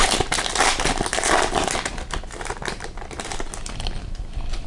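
Foil wrapper of a 2021-22 Upper Deck Ice hockey card pack crinkling and tearing as it is opened by hand. The wrapper is loudest in the first two seconds, then fades to softer rustling and light clicks.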